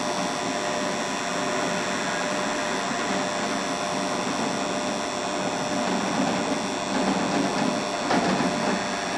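Drill press running steadily, its twist bit boring into a block of hardwood held in a machine vise: an even motor hum with the bit cutting the wood.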